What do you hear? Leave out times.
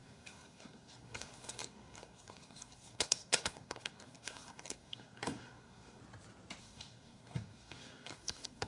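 Trading cards and plastic card sleeves and holders being handled: faint, scattered crinkles, clicks and rustles with short pauses between them.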